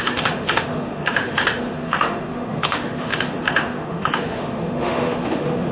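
Computer keyboard keys clicking as a terminal command is typed: around fifteen irregular keystrokes that die away about four seconds in.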